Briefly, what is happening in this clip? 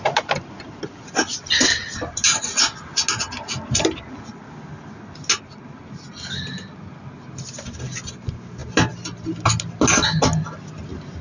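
Irregular small clicks and rattles of a hand working a clipped plastic cable connector loose on a Toyota Aqua hybrid battery pack.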